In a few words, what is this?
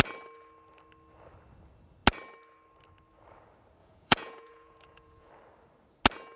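revolver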